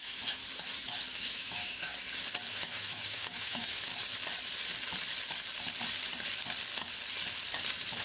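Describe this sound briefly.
Pork belly pieces sizzling in a hot nonstick wok as they are stirred with chopsticks: a steady frying hiss with frequent light clicks. The pork is being lightly seared to render out some of its fat.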